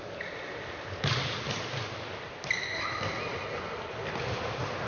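Korfball being played in a reverberant sports hall: a ball thumps about a second in, then a sharper knock comes near three seconds, followed by short high squeaks.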